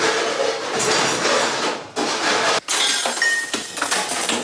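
Busy kitchen clatter: plates, pots and cutlery clinking and knocking as the first course is sent out, with a short ringing clink about three and a half seconds in.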